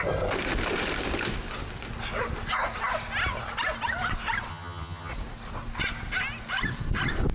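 A pack of dogs in rough play: short barks, yips and whines from several dogs, scattered through, with quick rises and falls in pitch.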